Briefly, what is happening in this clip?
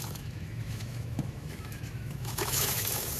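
Crumbled dry sand-cement grit poured by hand into a bowl of muddy water: a hissing patter of grains falling into the water, in two pours.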